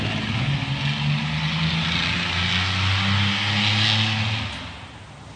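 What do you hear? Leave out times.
Straight-piped 1993 Dodge Dakota 3.9-litre V6, with no catalytic converter or muffler, running hard and loud with a raspy exhaust.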